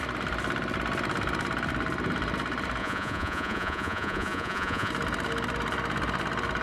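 Single-cylinder diesel engine of a Kubota two-wheel walking tractor running steadily with a rapid chugging, hauling a trailer loaded with rice sacks through mud.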